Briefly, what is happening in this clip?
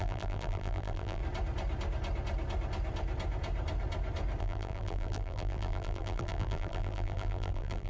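Humvee's V8 diesel engine running with a fast, steady rod knock, heard from inside the cab; the engine has almost no oil pressure.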